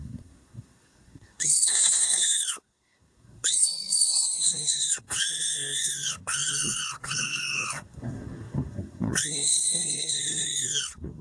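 Fox whistle blown in six short, high-pitched squealing cries in imitation of a distressed animal, each arching up and dropping off at its end, the first harsher than the rest. It is a predator call meant to draw a fox in.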